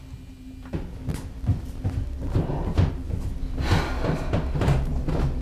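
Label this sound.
knocks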